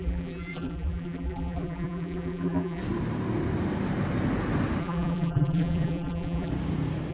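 A domestic cat meowing over steady background traffic noise.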